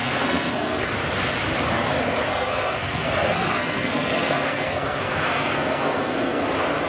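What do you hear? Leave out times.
Boeing 737-800's CFM56 jet engines on the landing roll, a loud, steady rush of engine noise.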